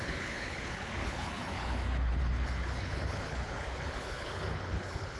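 Low outdoor rumble without a clear pitch, swelling louder about one and a half to two and a half seconds in.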